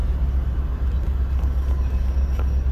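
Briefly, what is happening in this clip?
Union Pacific freight train rolling past, heard as a steady, muffled low rumble from inside a stopped car.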